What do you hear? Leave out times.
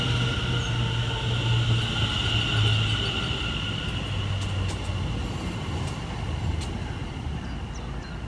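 Electric multiple unit passing along the platform.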